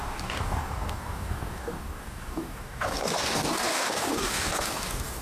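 A large hooked fish, a musky, splashing and thrashing at the surface beside the boat as it is netted. The loudest stretch of splashing starts a little after halfway and lasts about two seconds, over a steady low rumble.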